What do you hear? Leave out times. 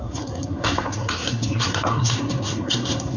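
White plastic spoon pressing and scraping soft boiled potato and banana peels against a green plastic colander, making faint, irregular small clicks and taps. A steady low hum runs underneath.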